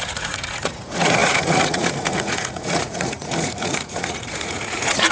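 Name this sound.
skateboard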